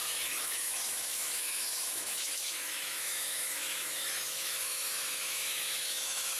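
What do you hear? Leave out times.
Pressure washer jet hissing steadily against a laptop's lid, over the steady hum of the washer's motor.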